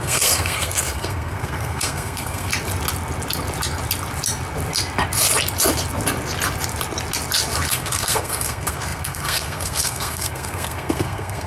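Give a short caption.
Close-miked eating of soft-braised trotters: wet biting, chewing and mouth-smacking, with a string of short sharp clicks scattered throughout.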